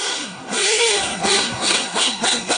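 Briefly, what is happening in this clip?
Reds R5R .21 nitro engine of a Kyosho Inferno MP9 1/8-scale buggy, freshly broken in and tuned, revving hard and falling off again and again as it is driven, its pitch sweeping up and down with runs of quick throttle blips.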